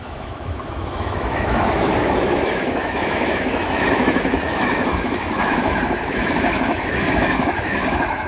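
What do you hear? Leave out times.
CP Class 5600 electric locomotive and its Intercidades coaches passing at speed.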